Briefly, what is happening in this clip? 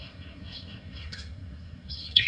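Budgerigars chirping at the nest while a hen feeds her newly hatched chicks.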